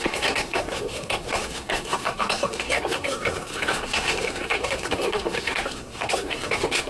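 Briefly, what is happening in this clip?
Fast, irregular typing on a computer keyboard.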